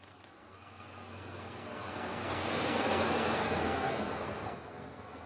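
A single locomotive running light, without wagons, passes close by on the tracks. Its rush and low steady hum swell to a peak about two and a half seconds in and fade as it goes by.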